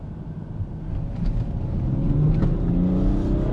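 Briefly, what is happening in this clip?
BMW X4 30d's 3.0-litre straight-six turbodiesel heard from inside the cabin over steady tyre and road rumble.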